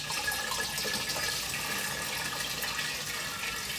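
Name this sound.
pouring liquid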